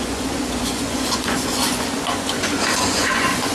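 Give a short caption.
Light plastic clicks and handling rattles from a TP-Link Tapo H200 hub as a microSD card is pushed into its slot and the hub is set down.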